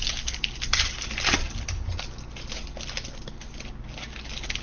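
Baseball card pack wrapper crinkling as it is torn open and handled. The crackle is densest in the first couple of seconds, then lighter and more scattered.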